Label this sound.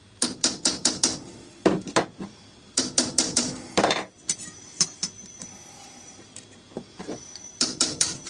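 hammer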